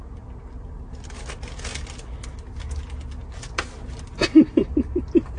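Knife cutting fruit on a plate: scattered light clicks, then a quick run of about six sharper knocks near the end, over a low steady hum.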